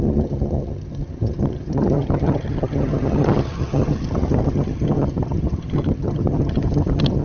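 Loud, gusty wind buffeting on the microphone of a camera riding on a moving road bicycle.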